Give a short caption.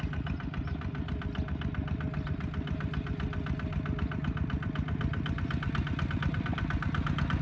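Two-wheel walking tractor's single-cylinder diesel engine running with a rapid, even chugging beat while it pulls a trailer through rice stubble.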